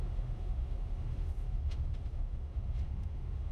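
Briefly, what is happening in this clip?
Car driving on an unpaved dirt road, heard inside the cabin: a steady low rumble of engine and tyres on the rough surface.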